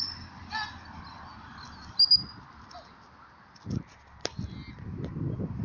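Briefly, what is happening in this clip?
Shepherd's whistle giving sheepdog commands.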